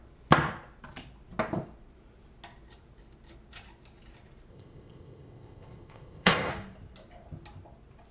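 Hammer striking a screwdriver held against the plastic governor ring in a Honda-clone engine's crankcase, to break the ring off its shaft: sharp metallic strikes that ring on briefly, about a half and one and a half seconds in and loudest about six and a half seconds in, with light tool clicks between.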